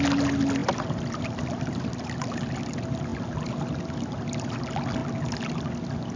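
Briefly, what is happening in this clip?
Small electric trolling motor pushing a kayak, humming steadily.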